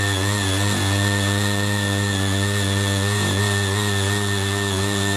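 CY80 mini power tiller's small engine running steadily under load while its rotary tines till the soil.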